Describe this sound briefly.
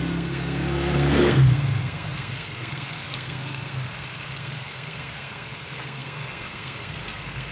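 Breaded chicken pieces deep-frying in hot oil in a wok.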